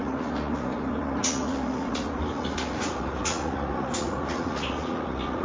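Chewing a mouthful of chicken burrito close to the microphone: faint, irregular mouth clicks and smacks, about one or two a second. A faint steady hum runs underneath and stops about halfway through.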